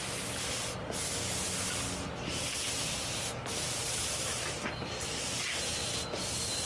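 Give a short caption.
Hand applicator pad rubbed back and forth over an epoxy-and-wood tabletop, spreading a coat of finish.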